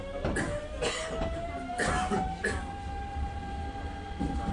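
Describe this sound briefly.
Hanshin 9000 series electric train heard from on board, accelerating.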